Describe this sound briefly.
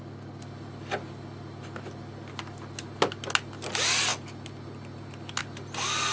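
Cordless drill-driver.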